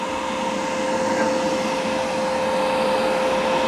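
A small machine running steadily: an even hum with a constant whine and hiss that holds the same pitch throughout.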